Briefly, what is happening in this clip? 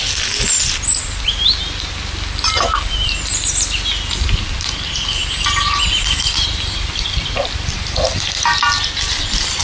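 Chapathi-wrapped banana rolls frying in a little oil on a large iron tawa.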